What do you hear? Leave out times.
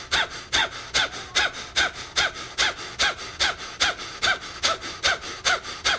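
Kapalbhati pranayama breathing.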